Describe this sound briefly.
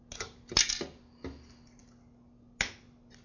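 Needle-nose pliers working the small metal clips off the terminals of a string trimmer's DC motor: irregular light metallic clicks and small knocks of tools and parts being handled, a dozen or so spread unevenly, a few with a dull thud.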